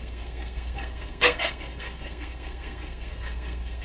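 A dog's single short yelp about one and a half seconds in, over a steady low hum.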